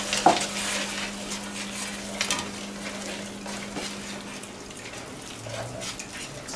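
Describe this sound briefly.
Kitchen handling sounds.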